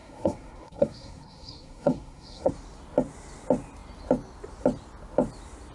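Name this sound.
knife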